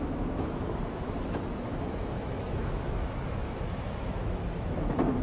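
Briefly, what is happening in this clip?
City street traffic heard from a car driving through it: steady road and engine noise from vehicles moving along the avenue.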